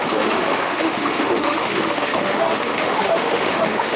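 Steady trickle of running water from a small water feature in a model nativity scene, with faint voices underneath.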